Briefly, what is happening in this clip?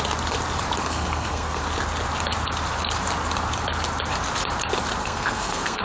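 European badgers feeding on a lawn at close range: irregular small clicks and crunches of chewing and snuffling over a steady hiss.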